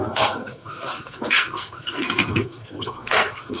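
A metal spoon stirring thick tomato sauce in an aluminium frying pan, with a few sharp clicks as the spoon knocks against the pan at uneven intervals.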